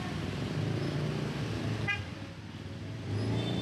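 Congested street traffic: car, minibus and motorcycle engines running steadily, with a short horn toot about halfway through and brief higher beeps near the end.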